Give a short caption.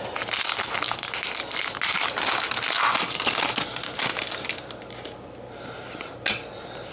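Foil wrapper of a Panini Rookie Anthology hockey card pack crinkling and tearing as it is handled and ripped open by hand, in irregular bursts.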